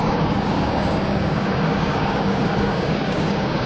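Twin-engine narrow-body airliner taxiing on idle thrust: a steady jet-engine whine and rumble with an even low hum.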